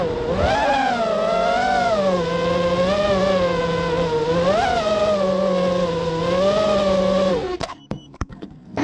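Go-kart engine heard from on board, its pitch rising and falling with the throttle through corners. About seven and a half seconds in it cuts out almost completely for about a second, with a few sharp clicks, then picks back up and runs at a steady pitch.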